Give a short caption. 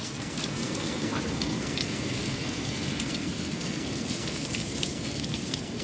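Open-air beach shower running, its water splashing steadily onto a person standing beneath it and onto the paving below.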